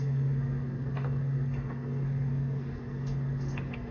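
A steady low hum, gently swelling and easing, with a few faint light clicks of wooden building planks being handled and set down.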